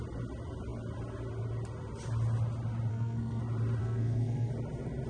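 Cable-drawn automated people mover (Poma-Otis airport tram) running along its guideway tunnel, heard from inside the car: a steady low hum that gets louder about two seconds in.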